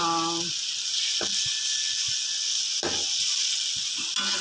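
Tofu and garlic chives sizzling steadily as they are stir-fried in a steel wok, with the metal ladle scraping against the wok twice, about one and a half seconds in and again about three seconds in.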